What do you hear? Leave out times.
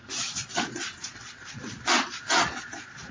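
Hand spray bottle misting the hair in several short hissing squirts.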